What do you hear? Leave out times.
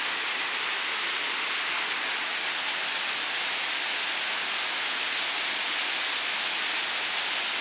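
Waterfall plunging in twin streams over a rock ledge into a pool.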